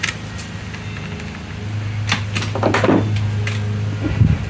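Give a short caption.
Scattered light clicks, taps and a short scrape as small tools and battery-terminal hardware are handled, with a screwdriver picked up and set to a battery terminal screw.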